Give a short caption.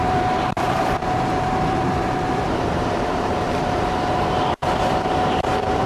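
Steady road and engine noise inside the cabin of a moving Lada car, with a faint whine that slowly rises in pitch as the car gathers speed.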